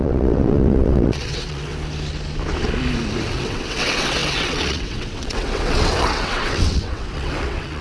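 Wind buffeting an action camera's microphone while skiing downhill, a heavy low rumble for about the first second, with the hiss of skis sliding over packed snow. The sound changes abruptly about a second in and again near the end.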